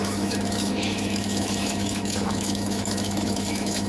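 Wire whisk stirring flour into cake batter in a glass bowl: soft scraping and many light ticks of the metal wires against the glass, over a steady low hum.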